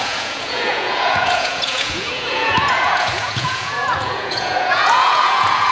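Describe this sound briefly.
Basketball dribbled and bounced on a gym floor amid players' voices calling out, in a reverberant sports hall.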